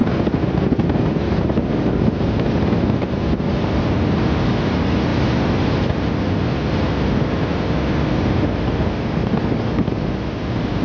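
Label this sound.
wind noise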